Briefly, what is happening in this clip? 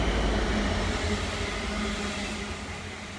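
GBRf Class 69 diesel locomotive 69001, a rebuilt Class 56 fitted with an EMD 710 engine, passing with a Class 66 in tow.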